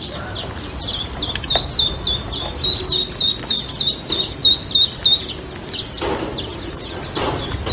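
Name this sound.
duckling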